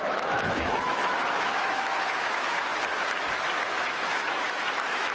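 Crowd applauding: a loud, even clatter of many hands clapping, with a faint held call from someone in the crowd about a second in.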